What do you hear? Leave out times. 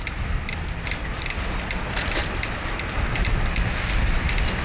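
Wind buffeting the microphone of a cyclist's helmet camera while riding, over a low road rumble.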